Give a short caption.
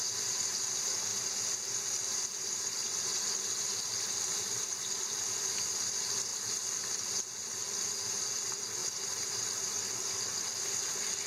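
Opened horse mackerel deep-frying in a pan of hot oil with ginger and garlic: a steady, even sizzle of bubbling oil.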